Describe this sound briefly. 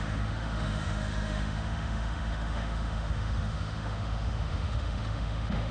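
A steady low engine drone, like a motor idling or running at a constant speed.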